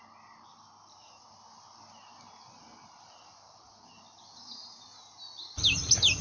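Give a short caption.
A tailorbird singing.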